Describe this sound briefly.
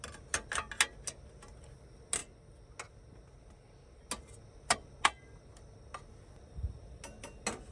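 Irregular light clicks and clacks of small hard objects being handled, some in quick clusters, over a faint steady background hiss.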